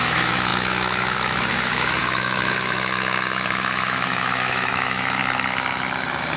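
Two diesel tractor engines, a Farmtrac and a John Deere, running hard under full load as they pull against each other in a tractor tug-of-war. The engine note is loud and steady, with black smoke pouring from the exhausts.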